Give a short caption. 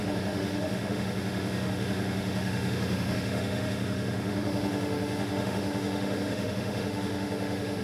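Ram 1500 R/T's Hemi V8 idling steadily through new Karnage performance mufflers with an X-pipe and 3-inch exhaust.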